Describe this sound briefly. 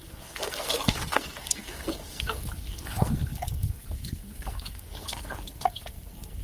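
Shallow water lapping against rocks, with small irregular drips, plinks and splashes over a low rumble.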